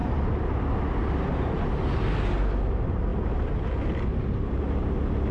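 Wind rushing over the microphone along with the road and engine noise of a moving vehicle, swelling briefly about two seconds in.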